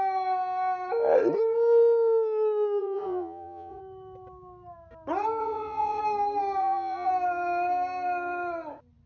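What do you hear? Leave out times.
Dogs howling: long, drawn-out howls that slide slowly down in pitch, with more than one voice overlapping at times. There are about four howls.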